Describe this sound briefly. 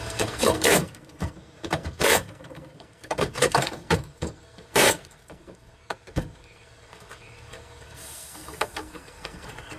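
Pneumatic air chisel hammering into the rusted sheet-metal floor pan of a Jeep Cherokee XJ to break out the spot welds, in rapid runs of strokes with pauses between them. These give way to irregular clanking and scraping as the loosened rusty floor metal is worked free.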